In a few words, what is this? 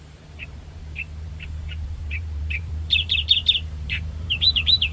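bird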